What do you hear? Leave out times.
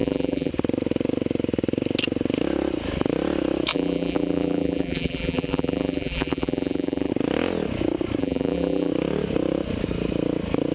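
Husqvarna TE511 dirt bike's single-cylinder four-stroke engine running under varying throttle.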